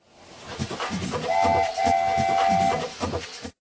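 Steam train chugging with a steady beat of about four strokes a second while its whistle sounds twice, a short blast then a longer one, fading in at the start and cutting off suddenly near the end.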